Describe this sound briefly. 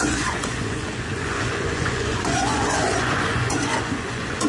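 Ridge gourd and potato pieces frying in mustard oil in an iron kadai, a steady sizzle, while a metal spatula stirs them, scraping and knocking against the pan now and then.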